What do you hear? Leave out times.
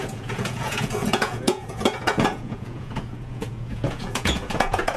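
Metal pots, bowls and utensils clattering and clinking as they are washed at a galley sink, over the hiss of running water.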